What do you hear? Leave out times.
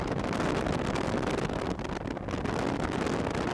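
Wind rushing over the microphone and road noise from a moving 2018 Honda Gold Wing motorcycle, a steady rushing hiss.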